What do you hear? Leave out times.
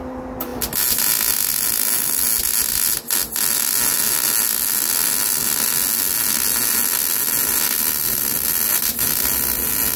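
Wire-feed (MIG) welder arc crackling and sizzling as brackets are welded onto a steel air tank, in three runs.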